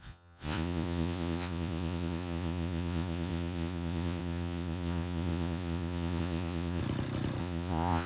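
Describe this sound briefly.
Mitsubishi TL33 33cc two-stroke brush cutter engine idling steadily.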